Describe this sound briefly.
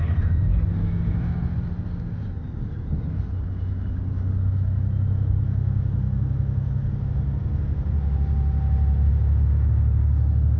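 Bus engine and road rumble heard while riding.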